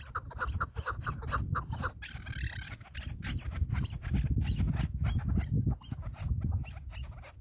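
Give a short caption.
Chukar partridges calling in a long, fast, even run of short notes.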